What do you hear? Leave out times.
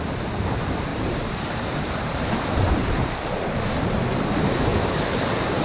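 River whitewater rapids rushing and churning around an inflatable standup paddleboard running downstream, a loud, steady wash of water noise. Wind buffets the microphone in an uneven low rumble.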